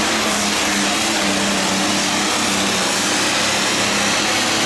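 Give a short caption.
Allis-Chalmers D21 super stock pulling tractor, a modified multi-turbocharged diesel, running at full throttle down the track under the weight of the sled.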